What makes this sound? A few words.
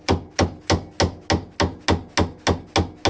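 hand saw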